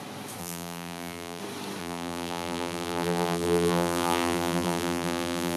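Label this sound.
vehicle engine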